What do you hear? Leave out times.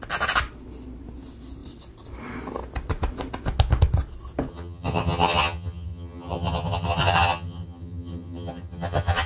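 Hand sanding tool scrubbing back and forth on laser-cut wooden puzzle pieces, in short bursts of quick scratchy strokes with pauses between, cleaning up the rough edges and nooks where the parts were broken out of the sheet. Now and then there is a light knock of wood.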